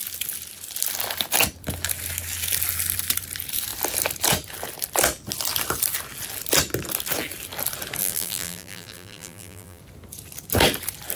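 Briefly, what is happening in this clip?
Glossy slime mixed with sequins, glitter and foam beads being folded and kneaded by hand in a glass dish. It makes a dense stream of crackles and sharp clicks.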